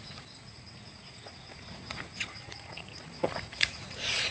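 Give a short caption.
Close-up eating sounds: wet chewing and many sharp lip-smacking clicks as bites of chicken leg and rice are eaten by hand. A steady high insect drone runs behind.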